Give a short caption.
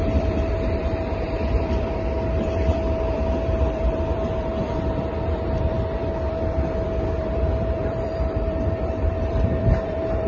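Steady running noise of a train in motion, heard from inside the carriage: a low rumble with a single steady whine held over it.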